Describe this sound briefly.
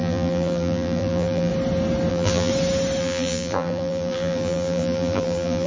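Franklin HD145 x 44 CNC beam drill line running in a steel shop.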